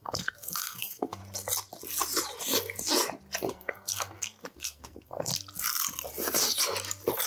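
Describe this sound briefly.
Close-miked eating sounds: a man chewing and crunching mouthfuls of rice, seasoned laver and kimchi stew, with many short crisp clicks coming in quick, irregular succession.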